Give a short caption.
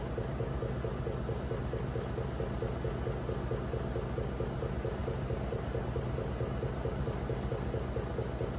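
Foden truck's diesel engine running steadily at idle while warming up, with an even pulsing throb.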